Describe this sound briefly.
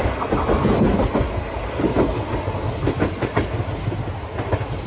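Renfe Civia class 463 electric multiple unit running away along the track, its wheels clacking over the rail joints at an irregular rhythm. The rumble fades steadily as it goes.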